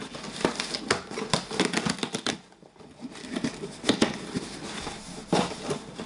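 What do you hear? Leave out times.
Cardboard shipping box being torn open by hand: irregular crackling, ripping and scraping of the cardboard flaps and tape.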